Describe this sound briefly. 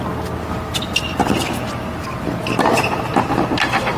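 Tennis rally on a hard court.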